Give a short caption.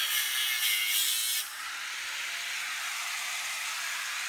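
Corded angle grinder cutting through the steel wires of a welded-wire hog panel. It comes in several louder, harsher stretches as the disc bites into the wire, with the motor's pitch sagging under load and recovering between cuts.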